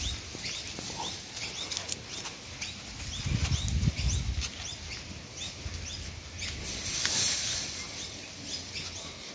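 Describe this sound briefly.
Outdoor ambience of birds chirping steadily with short, rapid repeated calls, with occasional rustles and soft bumps close to the microphone.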